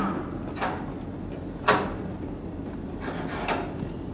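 A handful of sharp knocks or taps, about five spread irregularly, the loudest about two seconds in, over a faint background hum.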